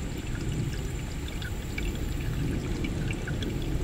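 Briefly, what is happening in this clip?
Shallow stream running over rocks, a steady rush of water flecked with many small splashes and plinks.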